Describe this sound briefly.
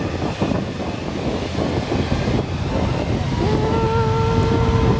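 Airbus A380 jet engines running on the runway with a steady rumble and rush, mixed with crowd chatter.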